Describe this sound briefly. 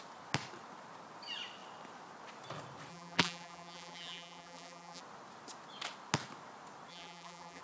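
A basketball bouncing on an asphalt court.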